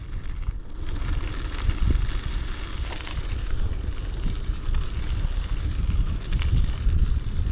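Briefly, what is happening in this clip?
Mountain bike descending a gravel road at speed: wind buffeting the microphone over the tyres' rumble on gravel, with scattered knocks and rattles from bumps.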